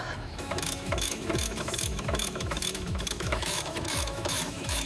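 Ratchet wrench clicking in an even rhythm, about four strokes a second from about a second in, as the brake caliper's mounting bolts are run in.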